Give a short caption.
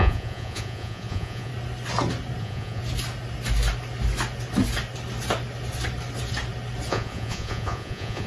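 Glass pot lid set down onto a wok.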